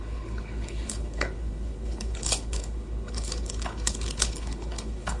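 Light, irregular clicks and taps of makeup tools being handled, a brush against an eyeshadow palette, over a steady low hum.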